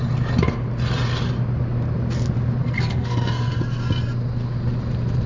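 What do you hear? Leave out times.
A tractor tire being handled on concrete and cinder blocks.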